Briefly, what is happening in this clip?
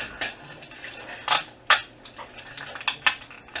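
The sheet-metal case and parts of a DVD drive clinking and clattering as they are bent apart and the inner assembly is pulled out by hand, in a scattered string of sharp, irregular clicks.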